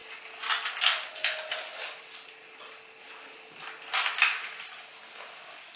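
Barbet puppies eating dry kibble from a stainless steel bowl: bursts of clinking and rattling as the food and their muzzles knock against the metal, about half a second in and again around four seconds in.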